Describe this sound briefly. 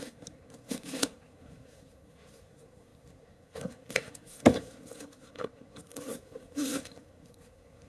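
Cardboard box handled and opened by hand: fingers scratching and picking at a sticker seal tab, with scattered scrapes and sharp taps of cardboard.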